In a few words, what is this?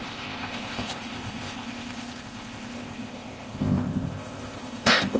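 handling noise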